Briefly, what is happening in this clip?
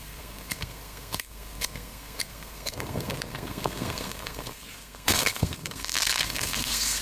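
Dry, fluffy plant-down tinder being pulled apart and handled.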